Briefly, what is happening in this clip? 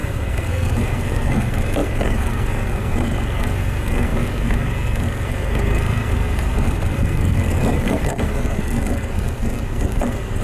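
Motorcycle engine running steadily while riding over a rough road, with frequent short knocks and rattles from the bumps.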